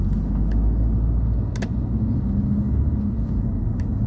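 Car driving along a city road, heard from inside the cabin: a steady low rumble of engine and tyres, with a few faint clicks.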